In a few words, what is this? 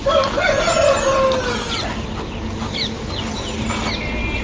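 chicken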